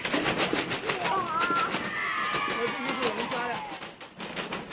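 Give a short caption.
Blue peafowl beating its wings in a catching net.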